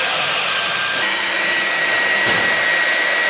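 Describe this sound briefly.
Weldy EX2 handheld plastic extrusion welder running: a steady hot-air hiss under a motor whine.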